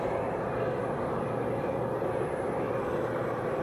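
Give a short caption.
Steady jet noise from a Bombardier CRJ-900 regional jet's twin rear-mounted turbofans as it touches down and rolls out on the runway.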